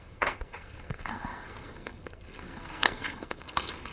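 Plastic shrink-wrap on an LP gatefold sleeve crinkling and rustling as it is handled and picked at by hand, in scattered short crackles and light knocks, louder about half a second in and again near the end.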